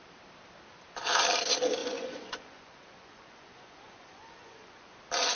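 Muffled scraping noise in two bursts: one lasting about a second and a half, starting about a second in, and a short one near the end, over a faint steady background.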